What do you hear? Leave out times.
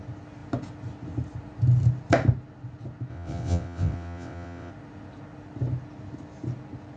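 Kitchen knife cutting a carrot on a wooden cutting board: irregular knocks of the blade through the carrot onto the board.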